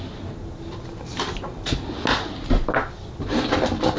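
Handling of a clear acrylic stamp block: a few short, sharp clicks and taps as it is inked on an ink pad and set down on a craft mat, the loudest about two seconds in, followed by soft handling noise of paper.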